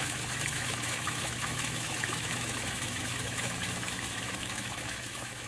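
Steady trickling of running water at a garden pond, over a steady low hum, fading out near the end.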